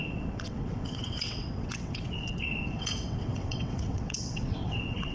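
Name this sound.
nuts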